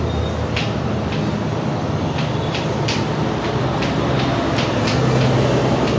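Steady background hum and noise with a dozen or so short, sharp ticks scattered through it.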